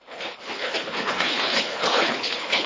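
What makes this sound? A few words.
plastic bag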